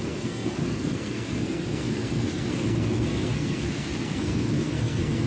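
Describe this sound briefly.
Rolling thunder.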